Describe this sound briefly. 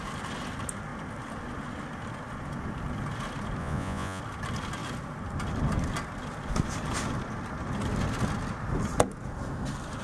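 Storm wind gusting.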